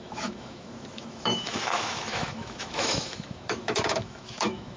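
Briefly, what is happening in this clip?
Screwdriver and hand tools prying and scraping on the rear drum-brake hardware, working the metal shoe bars out of their holes: irregular metallic clinks, clicks and scrapes, a few ringing briefly.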